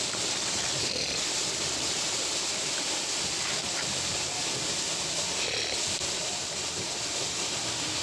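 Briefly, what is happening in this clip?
Pumped irrigation water flowing along an earthen channel as a steady rush, with a few short louder bursts.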